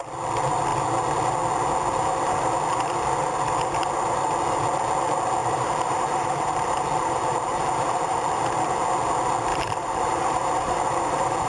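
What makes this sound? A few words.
street sweeper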